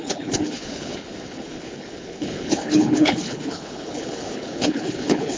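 Pen strokes on a tablet screen while handwriting: scattered short taps and scratches over a faint steady background hiss.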